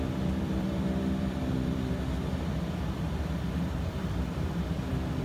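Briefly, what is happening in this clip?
Twin Pratt & Whitney PT6A turboprop engines of a Beechcraft 1900C running at low power while the aircraft taxis, heard inside the cockpit: a steady propeller drone with several low humming tones.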